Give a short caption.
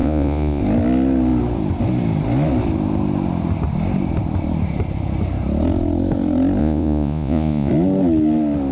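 Motocross bike engine under race throttle.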